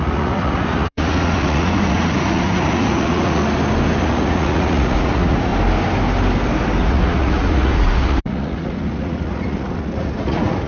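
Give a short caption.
Heavy diesel trucks pulling trailers driving past on a highway: a deep, steady engine drone with road and traffic noise.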